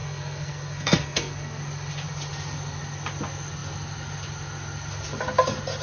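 Two sharp clinks of kitchenware about a second in. Near the end a wooden spatula scrapes and taps in a non-stick wok, over a steady low hum.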